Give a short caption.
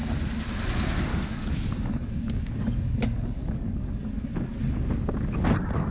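Wind buffeting the microphone of a handlebar-mounted camera on a moving bicycle, with a low rumble of tyres on paving and asphalt that grows louder as the bike picks up speed. Frequent short knocks and rattles from bumps in the surface run through it.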